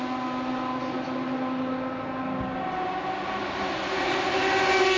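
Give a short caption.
Aston Martin DBR9 GT1 race cars' 6.0-litre V12 engines at racing speed, passing by with the pitch falling as each goes past.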